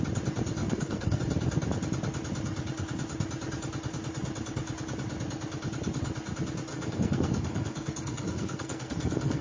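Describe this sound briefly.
An engine running steadily at an even speed.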